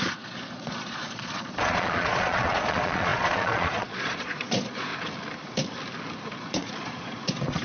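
Raw cockles being scrubbed by hand in a plastic basin under running tap water: shells grinding and clattering together with the splash of the water, loudest for a couple of seconds midway. Sharp single clicks of shell on shell, about one a second, follow. The washing flushes mud out of the cockles.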